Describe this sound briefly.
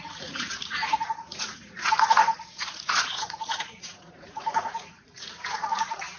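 Long-tailed macaque chewing food, with irregular crackling crunches.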